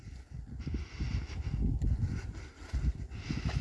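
Low, uneven rumbling noise on the microphone with faint rustling, and no voice.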